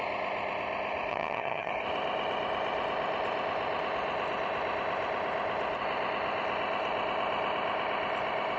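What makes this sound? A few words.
RC tractor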